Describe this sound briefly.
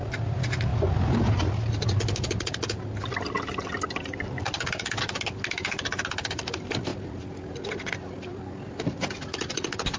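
Water sloshing and splashing in about five short bursts as sea urchin roe is rinsed by hand in a metal mesh strainer over a basin of water.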